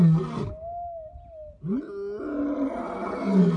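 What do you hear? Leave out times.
White lion roaring.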